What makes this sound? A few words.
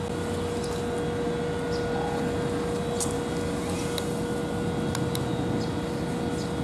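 machine hum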